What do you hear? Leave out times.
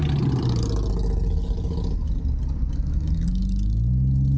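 Straight-piped 5.8-litre V12 of a 2002 Mercedes S600 driving.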